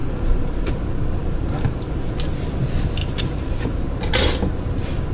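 Kitchen handling noises: a few soft clicks and knocks, and one short, sharp clattering noise about four seconds in, over a steady low background rumble.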